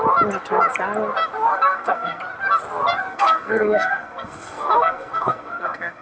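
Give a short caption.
A flock of geese honking, many short calls overlapping one another without pause.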